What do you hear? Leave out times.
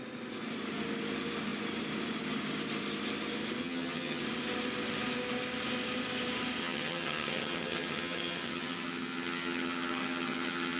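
Heavy diesel machinery of a maize harvest running steadily: a John Deere 6850 forage harvester chopping standing maize, with a Case tractor pulling a silage wagon alongside.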